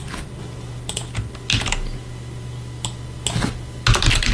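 Computer keyboard keystrokes: a few scattered key presses, then a quick run of typing near the end.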